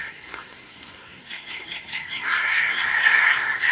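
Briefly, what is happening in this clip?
Crows cawing over and over, many calls one after another.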